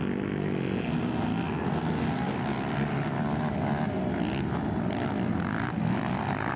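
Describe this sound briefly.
Several racing quad ATV engines running hard together, their pitch rising and falling as the riders throttle on and off around the dirt track.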